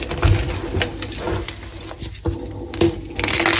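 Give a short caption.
Blocks of gym chalk being crushed and crumbled by hand in a pile of broken chalk and powder: irregular crunches, with sharp cracks and snaps as chunks break apart.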